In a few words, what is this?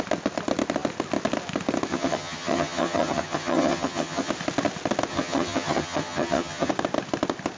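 fireworks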